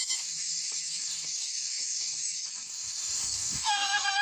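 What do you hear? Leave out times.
Newborn miniature goat kids bleating.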